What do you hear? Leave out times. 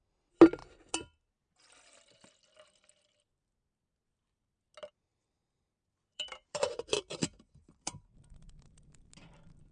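Small metal camp kettle: two sharp clinks of its lid and handle, a faint pour of liquid into it.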